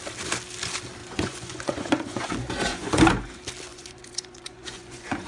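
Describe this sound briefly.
Bubble wrap, a plastic bag and cardboard packaging rustling and crinkling as hands rummage through a camera box.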